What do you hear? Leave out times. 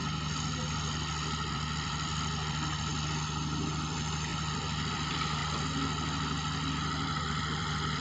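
Diesel engines of a Sumitomo excavator, a Komatsu PC300 excavator and dump trucks running steadily while the excavators dig and load ore.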